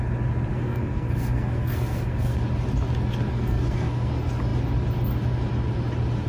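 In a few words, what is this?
hum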